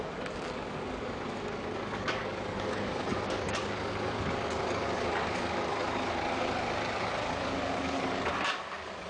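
Toyota forklift's engine running as it drives up, a steady drone that grows louder and then drops off sharply near the end, with occasional clanks from metal carts being pushed.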